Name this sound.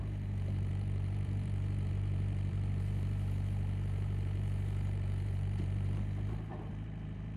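drill rig engine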